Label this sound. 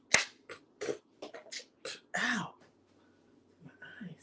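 woman's voice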